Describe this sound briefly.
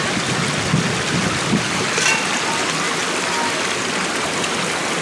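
Shallow creek water rushing steadily through and around two Keene mini sluice boxes.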